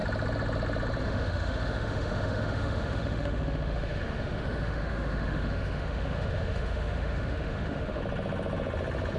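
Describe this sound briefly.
Fishing boat's engine running steadily, a dense drone with a low rumble.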